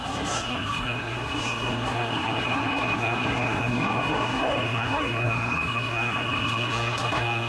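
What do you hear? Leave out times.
Electric model train running around a layout's track.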